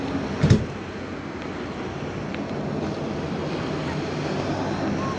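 Cars and a pickup truck driving past on the street, a steady rush of road noise, with one short thump about half a second in.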